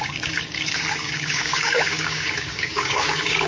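Thick homemade almond milk being poured in a continuous stream into a wok, a steady liquid pouring and splashing sound.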